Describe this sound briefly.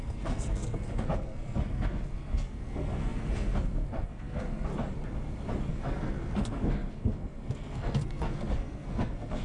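Narrow-gauge railway carriage running along the track: a steady low rumble with irregular wheel clicks and clatter over rail joints and pointwork.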